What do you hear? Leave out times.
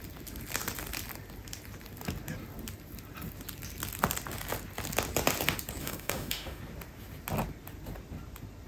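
Crisp crust of a sourdough Maltese loaf crackling and cracking as the loaf is torn open by hand.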